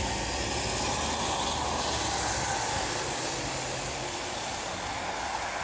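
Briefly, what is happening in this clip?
City bus pulling away and driving past close by on a wet street. Its engine rumble builds and is loudest as it passes.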